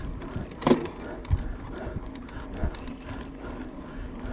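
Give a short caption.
Mountain bike being ridden along a course path: tyres rolling.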